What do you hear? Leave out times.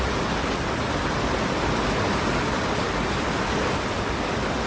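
Swift river water rushing over a low weir and around boulders: a steady, loud wash of whitewater with no breaks.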